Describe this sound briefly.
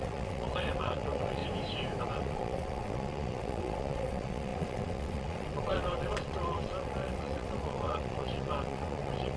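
Steady running rumble of a 285-series electric sleeper train, heard from inside a compartment. The conductor's announcement comes faintly through the compartment speaker on top of it, too quiet to make out.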